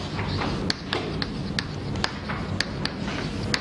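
Chalk writing on a chalkboard: soft scratchy strokes broken by about eight sharp, irregular taps as the chalk strikes the board.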